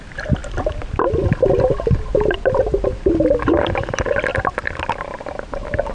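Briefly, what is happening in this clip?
Muffled underwater sound from a camera held below the surface.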